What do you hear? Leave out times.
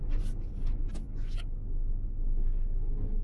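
Cabin sound of a Cobra low-floor tram running: a steady low rumble from the running gear, with several brief sharp higher sounds from the wheels and body over the top.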